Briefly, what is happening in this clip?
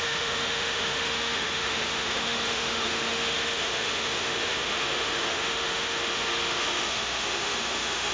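TimberKing 1220 portable bandsaw mill running steadily, its engine and band blade turning as the sawhead works through a mesquite log, with small shifts in pitch now and then.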